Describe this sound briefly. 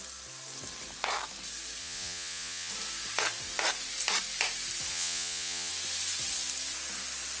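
Sliced button mushrooms sizzling in a hot non-stick frying pan as they are tipped in and stirred with a spatula.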